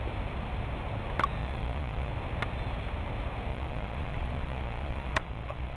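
Steady rushing outdoor background noise, with a few short sharp clicks; the sharpest comes about five seconds in.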